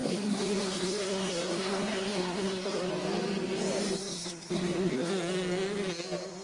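Two-stroke engines of 65cc small-wheel minicross motorcycles racing, the pitch rising and falling as the riders rev on and off the throttle through the mud. The sound jumps abruptly about four and six seconds in.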